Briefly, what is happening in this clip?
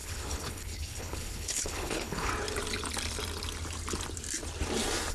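Wet clothes being lifted out of a portable washing machine tub full of soapy wash water, water trickling and dripping back into the tub. There are small splashes as a hand works through the water.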